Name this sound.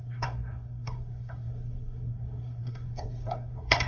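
hand tool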